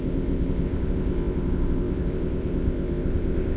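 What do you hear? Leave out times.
Steady low rumble and hum of running industrial plant machinery, with no distinct tool strikes or clicks.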